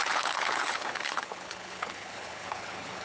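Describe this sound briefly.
A car running at idle while its tyre slowly rolls over and crushes plastic objects in a series of separate clips, with spells of cracking and snapping plastic between steadier stretches of engine sound. The objects crushed include plastic toy trucks and plastic cups filled with water beads.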